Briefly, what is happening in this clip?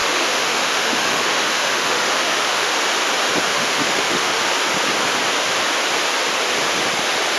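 A steady, even hiss with no distinct sounds in it and almost no low rumble.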